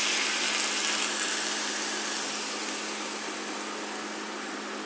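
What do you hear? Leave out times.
Hot vegetable oil poured over chopped scallion and ginger, sizzling as soon as it hits.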